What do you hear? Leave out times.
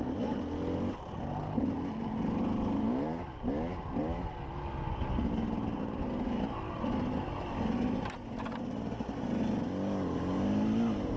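Enduro dirt bike engine heard close up from on the bike.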